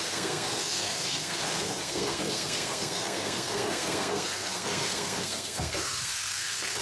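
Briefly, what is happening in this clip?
Water spraying steadily from a handheld shower hose into a bathtub, rinsing the soap out of a soaked sleeping bag.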